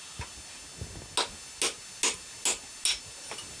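Five sharp metallic hammer blows on a steel drift, evenly spaced at about two and a half a second after two lighter taps, driving the worn lower steering-head bearing cup out of a motorcycle headstock.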